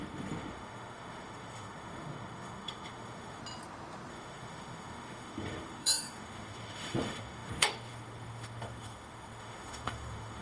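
Hand tools clinking and knocking against the Jeep's suspension metal as a shock is fitted. A few separate sharp knocks: a ringing metallic clink about five and a half seconds in, followed by a couple of sharper knocks.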